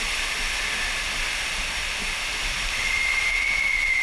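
Rushing water and wind noise as an inflatable raft speeds down an enclosed water slide tube and out into an open chute. A steady high tone joins about three seconds in.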